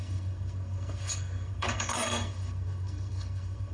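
Metal R41 safety razor being handled: a light metallic click at the start and another a little over a second in, then a short louder clattering rustle about two seconds in, over a steady low hum.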